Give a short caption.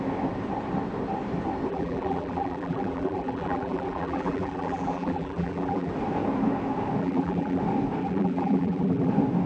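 Diesel engine of CP 1557, an MLW-built locomotive with an Alco engine, running steadily as it hauls the train, heard from right behind the locomotive over wheels running on rail.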